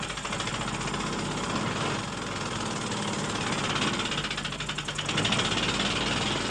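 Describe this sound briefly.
Old motorcycle-and-sidecar engine running with a rapid, steady putter under load as the outfit climbs a steep gradient.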